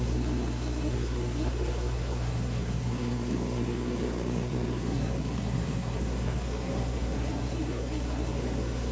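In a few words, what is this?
drone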